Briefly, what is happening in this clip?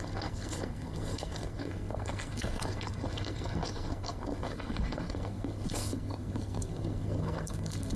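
Close-miked eating: chewing and biting of noodles and fried dim sum.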